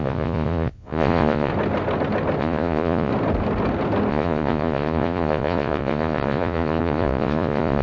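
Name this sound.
machinery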